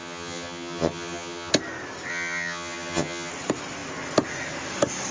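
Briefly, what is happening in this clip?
Heavy curved butcher's cleaver chopping goat meat on a wooden log block.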